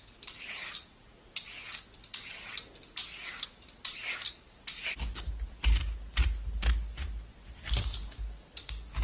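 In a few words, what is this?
vegetable peeler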